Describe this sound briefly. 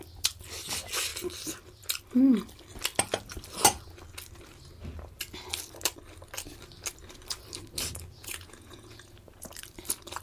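Close-miked eating sounds: a person chewing rice and curry eaten by hand, with many irregular wet mouth clicks and smacks.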